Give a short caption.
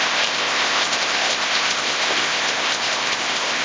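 Heavy rain pouring steadily onto a lawn, a paved driveway and parked cars: an even hiss full of fine pattering drop ticks.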